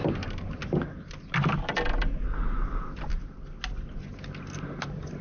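Scattered clicks and knocks of fishing gear being handled aboard a small boat, over a low steady hum.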